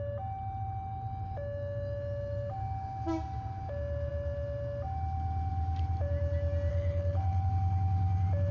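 A two-tone hi-lo siren alternates evenly between two pitches, changing about once a second. Under it a diesel locomotive's engine rumbles with a pulsing beat that grows louder toward the end as the locomotive approaches. There is a short click a little under three and a half seconds in.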